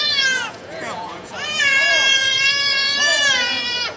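A small child crying close to the microphone in two long, high wails, the first trailing off under a second in and the second running from about one and a half seconds in, each sagging in pitch as it ends.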